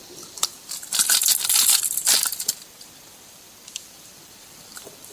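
A quick click, then about a second and a half of loud, crinkling, scraping rustle close by, starting about half a second in, with a sharp scrape near the end of it.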